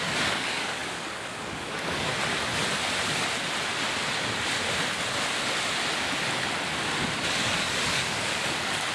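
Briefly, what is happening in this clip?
Ocean surf.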